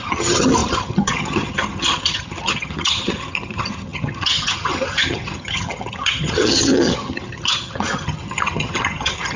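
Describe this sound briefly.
Close-miked eating of tteokbokki and fried chicken: wet chewing, smacking and slurping of sauced rice cakes, with frequent short clicks of chopsticks against plates.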